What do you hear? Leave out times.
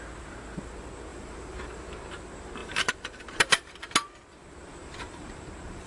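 Coghlan's folding metal emergency stove being unfolded by hand: scattered light metal clicks.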